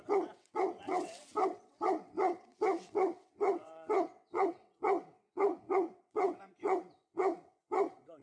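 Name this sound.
dog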